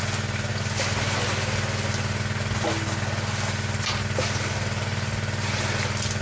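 A small engine running steadily at constant speed, a low even drone, with a few knocks and splashes as water is poured from a plastic bucket into a large clay water jar.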